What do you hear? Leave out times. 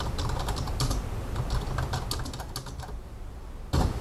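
Typing on a computer keyboard.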